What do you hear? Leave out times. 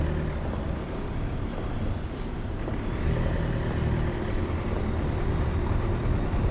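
A car driving in city traffic: a steady low rumble of engine and road noise.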